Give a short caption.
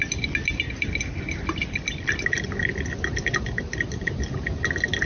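Coffee dripping through a paper-filter pour-over dripper into a glass server: a quick run of faint drips and small glassy plinks, with a thin stream of hot water poured onto the grounds.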